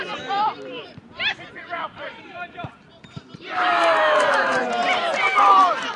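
Scattered shouts from players on a football pitch, then, a little over halfway through, a sudden loud burst of many voices cheering and yelling as a goal goes in.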